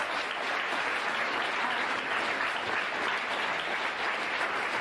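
A crowd applauding, many hands clapping at an even level.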